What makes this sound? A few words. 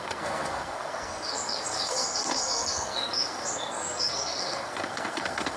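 bird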